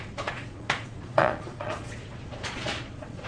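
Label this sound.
chalk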